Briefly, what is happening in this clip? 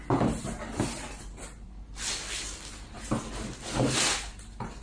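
Unboxing handling noise: a cardboard box is opened and handled, with a series of knocks and scrapes.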